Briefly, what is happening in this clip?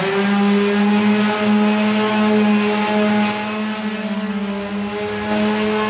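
Corded electric palm sander switched on.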